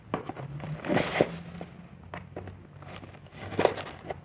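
Tape on a cardboard box being cut and pried at: scattered clicks, scrapes and short rustles, the louder ones about a second in and near the end.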